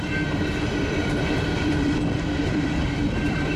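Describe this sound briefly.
Freight cars of a ballast train rolling past close by: steady wheel-on-rail noise as covered hoppers, empty intermodal cars and ballast hoppers go by.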